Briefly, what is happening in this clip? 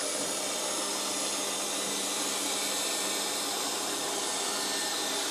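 Haier XShuai T370 robot vacuum cleaner running on a cleaning cycle: a steady whirring hiss of its suction fan and brushes over a low hum.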